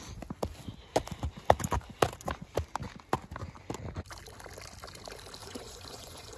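Horse's hooves clip-clopping in sharp, irregular strikes that stop about three and a half seconds in.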